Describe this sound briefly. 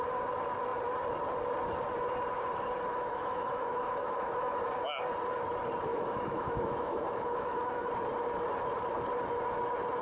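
Electric bike's hub motor whining steadily at cruising speed over wind and tyre noise.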